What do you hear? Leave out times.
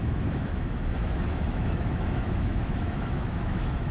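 Road traffic.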